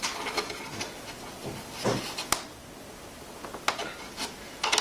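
Small clicks and rustling of hands working a metal aileron pushrod and its plastic ball links on an RC biplane, with a couple of sharp single clicks, one about two and a half seconds in and another near four seconds.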